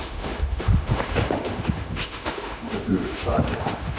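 Tennessee Walker mare's hooves stepping: a series of irregular, soft knocks as she walks up to the trailer.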